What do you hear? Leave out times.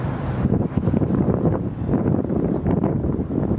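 Wind buffeting the microphone over a steady low hum.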